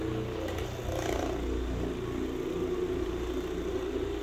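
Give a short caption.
Electric carpet floor machine running over carpet for low-moisture cleaning, its motor giving a steady hum with a low rumble and brief swells as it is worked across the pile.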